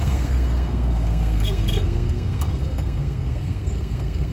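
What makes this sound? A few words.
minibus engine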